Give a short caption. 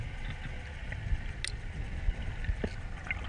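Underwater sound picked up by a waterproof camera while diving.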